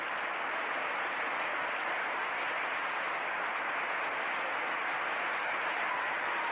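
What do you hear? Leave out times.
A large audience applauding steadily, a dense, even clapping.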